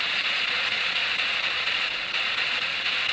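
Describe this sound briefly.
Spirit box sweeping through radio stations: a steady, loud static hiss with faint rapid clicks as it steps from channel to channel.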